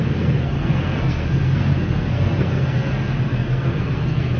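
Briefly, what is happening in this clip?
Pickup truck engine running steadily under low-speed load while climbing a rocky dirt trail, a steady low hum heard from a camera mounted on the hood.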